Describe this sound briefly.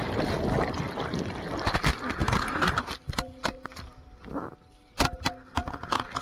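Turbulent river water rushing and churning around a camera held underwater in a fast current, heard through the camera's own submerged microphone as a loud, dense, muffled rush.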